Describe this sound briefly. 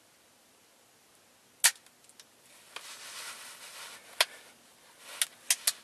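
A series of sharp metallic clicks from handling a flintlock rifle's lock.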